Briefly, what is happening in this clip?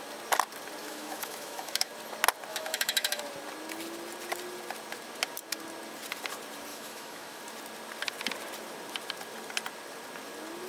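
Scattered clicks and knocks of a scrub brush against a bicycle's frame and wheels, with the splash of the brush in a bucket of soapy water, over a steady hiss and a few faint short rising whistles.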